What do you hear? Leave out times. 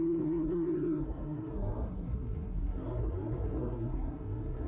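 Porsche 911 GT3 RS's 4.0-litre naturally aspirated flat-six heard from inside the cabin under hard track driving. The engine note climbs with the revs and drops sharply at each quick PDK upshift, several times over.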